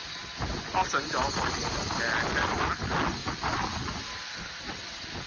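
People talking, with a low rumble in the background.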